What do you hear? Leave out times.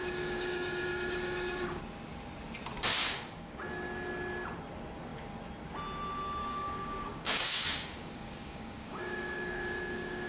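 A CNC router's automatic tool changer runs two identical tool-change cycles. The axis and carousel drive motors give steady electric whines as they move, broken by four loud, short hisses of compressed air from the ATC spindle's pneumatic drawbar releasing and clamping tool holders.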